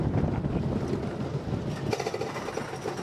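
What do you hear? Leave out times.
Ghost Rider wooden roller coaster train rattling into the base of its chain lift hill.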